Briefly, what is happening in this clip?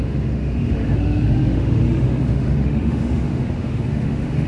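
City street traffic: a steady rumble of car engines idling and moving through an intersection.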